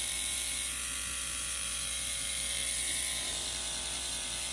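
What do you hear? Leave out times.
Cordless electric pet clipper running with a steady hum as it trims the fur on a toy poodle puppy's foot.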